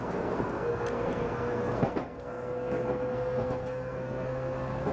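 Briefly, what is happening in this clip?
213 series electric train's motor and gear whine, several tones rising slowly in pitch as the train gathers speed, over steady wheel and rail rumble.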